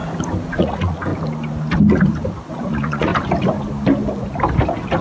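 Small waves lapping and slapping against the side of a fishing boat's hull in short irregular knocks, the loudest about two seconds in. A faint steady low hum runs underneath.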